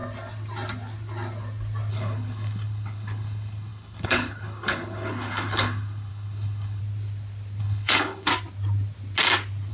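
Rubbing and scratching against the wire bars of a pet crate, soft and rustling at first, then a few sharp rattling knocks of the wire, the loudest about nine seconds in. A steady low hum runs underneath.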